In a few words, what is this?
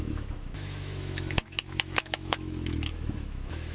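car crushing toys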